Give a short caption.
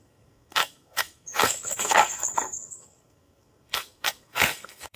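Machete chopping and splitting green bamboo.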